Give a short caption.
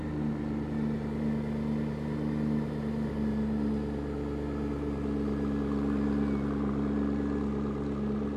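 McLaren P1's twin-turbo V8 engine idling steadily.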